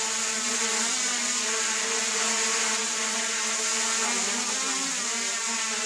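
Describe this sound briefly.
Homemade quadcopter's four brushless motors and propellers spinning with a steady whining hum. The pitch wavers slightly now and then as the PID flight controller adjusts motor speeds to level the frame.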